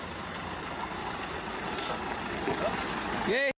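Diesel engine of a Hino 500 concrete mixer truck running steadily, growing slightly louder, and cutting off abruptly near the end.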